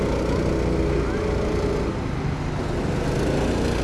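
Small petrol go-kart engine running steadily.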